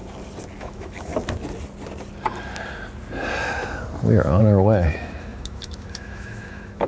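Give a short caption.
Scattered clicks, taps and light metallic clinks of a hand screwdriver and screws as a flip-down monitor's mounting bracket is screwed up into a minivan headliner.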